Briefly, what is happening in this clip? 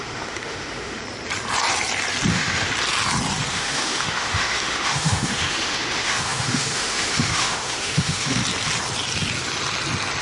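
Chicken, potato and peppers sizzling in a pan coated in braising sauce while being stir-fried, with repeated short scrapes and knocks of a spatula against the pan.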